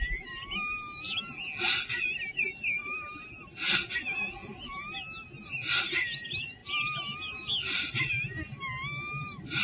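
Short, sharp exhales forced out through the nose in kapalabhati breathing, one about every two seconds, each pushed by a contraction of the abdomen. Birds call with wavering whistles in the background.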